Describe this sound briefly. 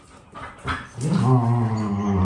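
Two Akitas play-fighting, one mouthing the other's face: short growls and grumbles.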